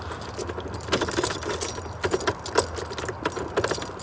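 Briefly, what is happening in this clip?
A bunch of keys jangling and clicking in short, irregular bursts as they are handled.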